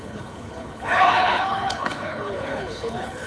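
A person's loud, drawn-out shout from the crowd about half a second in, followed by quieter calling out, with one short sharp click just after the shout.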